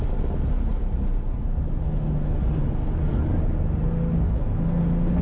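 A 2017 Porsche 911 GTS's twin-turbo flat-six running at track speed, with road and wind noise. The engine note eases in the middle and climbs again over the last couple of seconds.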